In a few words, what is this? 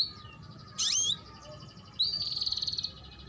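canary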